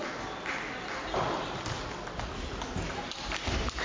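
Table tennis rally: the celluloid ball clicks sharply off rackets and table in quick succession, over a background of voices in a large sports hall.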